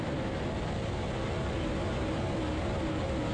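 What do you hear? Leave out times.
Dirt late model race car's V8 engine heard from inside the cockpit.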